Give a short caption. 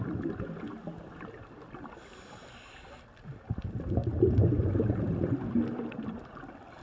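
Scuba diver breathing through a regulator underwater.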